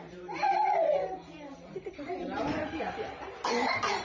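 Voices of people and a child, with no clear words. A short harsh burst near the end is probably a cough.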